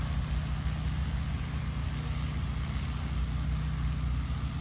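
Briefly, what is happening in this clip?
DJI Agras T10 crop-spraying drone flying low over a rice field, its rotors giving a steady, even drone.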